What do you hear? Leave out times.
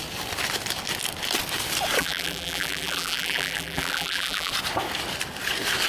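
A striker scraping down a ferrocerium fire steel in several bursts of quick strokes, throwing sparks onto birch bark tinder.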